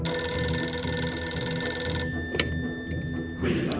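Telephone bell ringing for about two seconds, then stopping, followed by a single sharp click.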